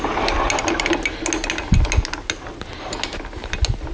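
Irregular light metal clicks and knocks from setting up a metal lathe: the tailstock, carrying a drill chuck and bit, being slid along the bed and positioned against the work.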